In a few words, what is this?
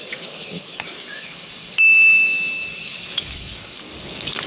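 ding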